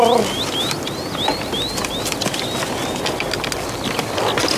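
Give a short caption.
A horse-drawn plough at work in a field: scattered clicks and knocks of hooves and harness over a light rustle, with birds chirping.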